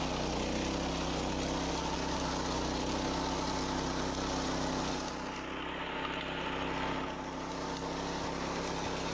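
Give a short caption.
A wing mower's engine running steadily while it cuts grass, its pitch wavering slightly as the load on the blades changes.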